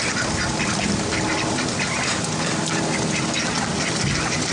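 A small flock of Indian Runner ducks quacking repeatedly in short calls as a herding dog drives them.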